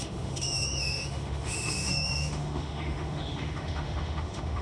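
Two clear whistled notes, the first wavering and the second held nearly steady, then a short falling whistle about three seconds in, over a low steady hum.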